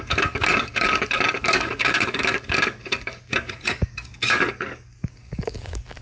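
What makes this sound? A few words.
ratchet wrench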